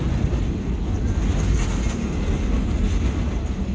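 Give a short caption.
Steady low rumble of a passenger train running along the track, heard from its open-air car.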